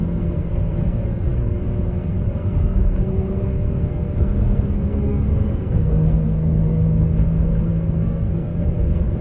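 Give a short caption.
Class 197 diesel multiple unit heard on board while running: a steady engine drone whose pitch steps up and down a few times, over a low rumble from the running gear.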